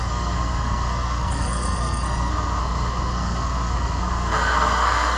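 Valve-seat cutting machine running, its spindle turning a seat cutter in an exhaust valve seat of a cylinder head: a steady hum and hiss that grows louder and brighter about four and a half seconds in.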